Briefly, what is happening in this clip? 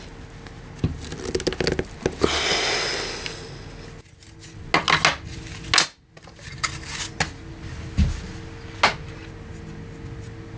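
Pliers and 3D-printed plastic parts clicking and knocking on a workbench as flexible strip brushes are forced into the tight grooves of a dust shoe.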